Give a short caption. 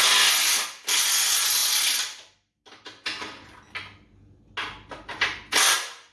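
Ryobi cordless impact wrench undoing chassis bolts on a Holden HQ front crossmember.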